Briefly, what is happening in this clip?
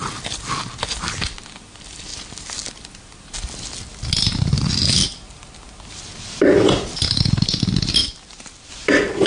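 Gloved hands working wet, soapy rusty pulley parts as a threaded bolt is unscrewed from its bushing: a handful of short rasping, crunchy bursts of rubber glove and gritty metal rubbing.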